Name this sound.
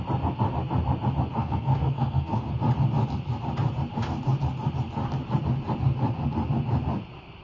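sanding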